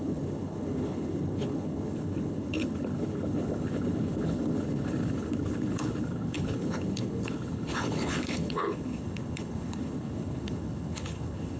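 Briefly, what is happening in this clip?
Small plastic and metal parts of a camera's LCD screen assembly and a precision screwdriver being handled on a tabletop: scattered sharp clicks and taps, a couple much louder than the rest, over faint room tone.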